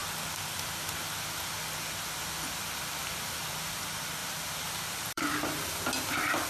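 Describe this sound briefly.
Besan-coated peanut pakoda frying in hot oil in a non-stick wok, a steady sizzle.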